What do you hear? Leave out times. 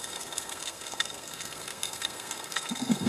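A scuba diver breathing underwater through a regulator.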